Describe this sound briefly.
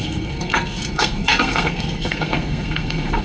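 Scattered light clicks and taps of hands handling a grass cutter's ignition coil and its wires on the engine.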